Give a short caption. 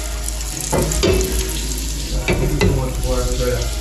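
Food frying in a pot of hot oil, sizzling steadily, with a utensil knocking against the pot several times as it is stirred.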